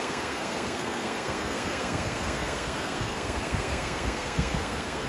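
Steady rushing of the Indus River in flood, fast muddy water, with a few brief low buffets of wind on the microphone.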